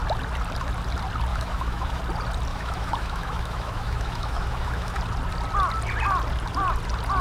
Yasugawa (river) small rapids, crow, Japanese bush warbler, aircraft, and traffic on a nearby bridge, Shinjo Ohashi.